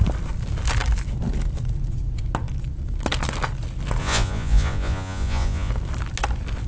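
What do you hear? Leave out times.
Crumbled gym chalk and cornstarch being crushed and squeezed by hand: irregular small crunches and crackles throughout.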